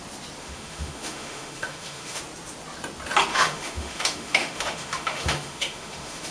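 Kittens' claws ticking and scratching on the bark of a branch cat tree as they climb: a scatter of faint clicks, thickest about three and a half and four and a half seconds in, with a few soft thumps.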